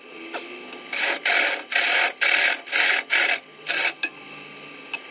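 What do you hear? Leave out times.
Bowl gouge cutting a spinning eucalyptus burl bowl on a wood lathe. The cutting comes in loud passes broken into rapid pulses as the tool meets the irregular burl and live edge.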